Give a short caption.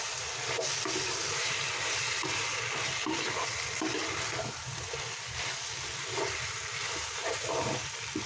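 Perforated steel spatula stirring jackfruit pieces through sizzling masala in a nonstick kadhai.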